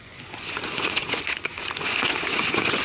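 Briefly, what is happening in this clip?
Rustling and crinkling in two spells.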